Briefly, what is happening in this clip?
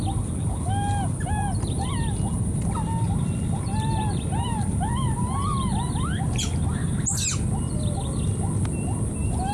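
Baby macaque giving a long run of short, thin whimpering coos, each rising and falling in pitch.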